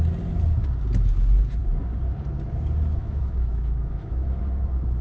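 Range Rover Sport's 3.0-litre V6 diesel engine pulling the SUV slowly up a rutted, uneven dirt slope: a steady low rumble, with a few light knocks a second or two in.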